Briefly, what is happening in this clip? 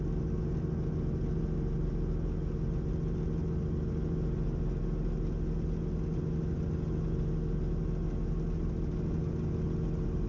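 Helicopter in flight heard from inside the cabin: a steady drone of engine and rotors with a constant low hum that does not change.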